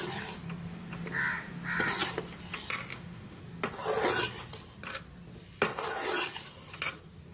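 Spatula scraping and knocking against a metal kadai in irregular strokes while dry-fried elephant foot yam cubes are stirred through the masala.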